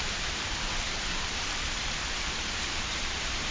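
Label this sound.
rain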